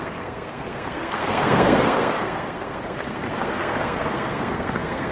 椰油村, Koto island - sound of the waves
sound of the waves
Zoom H2n MS +XY
Taitung County, Taiwan, 29 October 2014, 08:11